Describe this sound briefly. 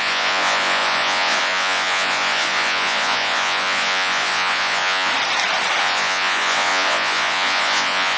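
Steady rain falling: an even hiss, with faint ticks of single drops here and there.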